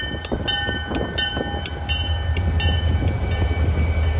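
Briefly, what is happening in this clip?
EMD SD40 diesel locomotive passing close by.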